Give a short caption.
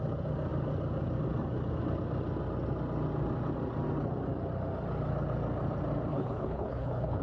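John Deere tractor's diesel engine running steadily while it works a rear-mounted snowblower.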